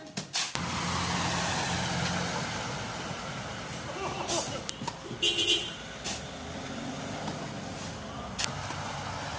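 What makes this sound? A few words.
vehicle engine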